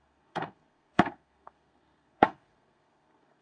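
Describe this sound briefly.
Meat cleaver chopping raw fish on a round wooden chopping block.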